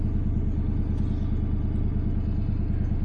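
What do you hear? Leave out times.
2001 Ford Mustang GT's 4.6-litre V8 idling steadily just after a cold start, heard from inside the cabin. The idle eases slightly in level over time.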